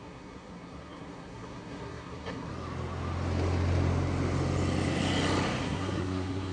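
A motor scooter's small engine approaching along the road and passing close by. Its low hum grows louder, is loudest about three and a half to four and a half seconds in, then fades.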